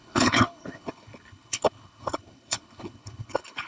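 Handling noise from soldering tools at a plywood baseboard: a quick cluster of knocks about half a second in, then a few single sharp clicks and faint ticks.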